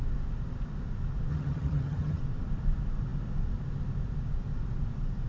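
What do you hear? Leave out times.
Steady in-cabin rumble of road and engine noise from a Honda Civic Si coupe (FG2) cruising at an even speed, with no revving or gear changes heard.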